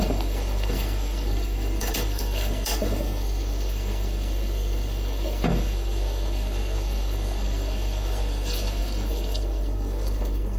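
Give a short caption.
Steel spatula stirring and scraping mutton pieces in masala in a stainless steel pressure cooker, with scattered sharp clinks of the spatula against the pot over a low sizzle as the meat fries.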